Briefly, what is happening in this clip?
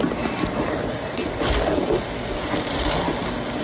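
Wooden spoon stirring small pastina pasta with cooked escarole and olive oil in a large metal pot.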